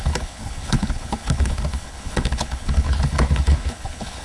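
Typing on a computer keyboard: a quick, uneven run of keystroke clicks as a short word is typed.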